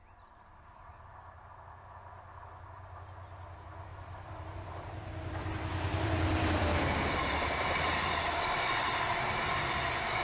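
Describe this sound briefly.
Class 68 diesel locomotive hauling a passenger train, coming closer and passing.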